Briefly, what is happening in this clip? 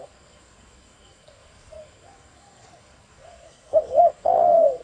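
Caged spotted doves (derkuku) cooing.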